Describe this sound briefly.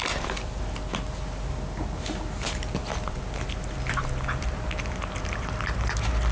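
A kitten and a cat chewing and crunching snacks from ceramic bowls.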